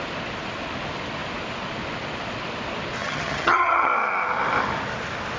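Water from a fountain jet splashing and rushing steadily. About three and a half seconds in, a louder, ringing, pitched sound with a downward sweep beneath it cuts in for about a second.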